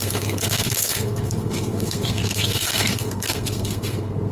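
Foil wrapper of a trading-card booster pack crinkling and tearing as it is opened, with a few sharp rustles, the loudest about a second in and near three seconds, then quieter card handling.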